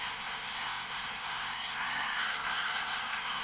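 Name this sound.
hiss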